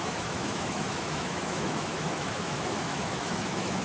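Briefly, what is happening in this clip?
Steady rain falling, an even, unbroken hiss of rain with no thunder or other sounds in it.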